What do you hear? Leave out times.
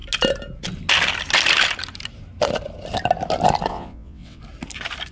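Small plastic toys and rubber ducks clicking and clinking against the mouth of a 3-litre glass jar as they are pushed in.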